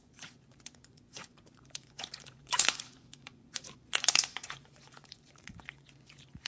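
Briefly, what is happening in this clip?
Hands squishing and folding a thick, glossy glue-based slime, making irregular wet clicks and air-bubble pops.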